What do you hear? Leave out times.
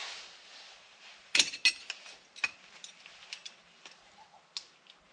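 Steel parts of a limited-slip differential carrier clinking and clicking as they are handled and its clutch-pack pieces are taken out.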